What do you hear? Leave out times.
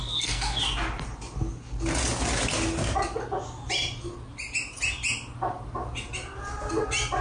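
Small seedeater finches moving about a wire cage: repeated wing flutters and light knocks.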